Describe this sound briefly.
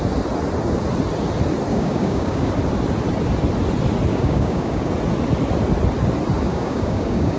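Ocean surf washing onto a sandy beach as a steady rush.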